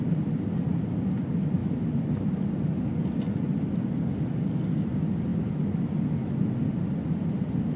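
Airbus A320 cabin noise on final approach, heard from a window seat over the wing: a steady low rumble of engines and airflow with no change in pitch or level.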